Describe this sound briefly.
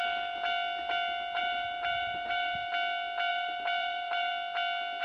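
Kintetsu Shimakaze limited express passing close by at speed.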